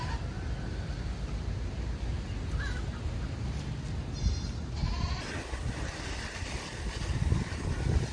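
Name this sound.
goat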